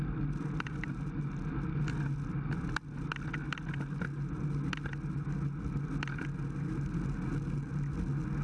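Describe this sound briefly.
Steady rush of wind on a bike-mounted camera's microphone, with road and tyre noise from a road bicycle riding at about 24 mph.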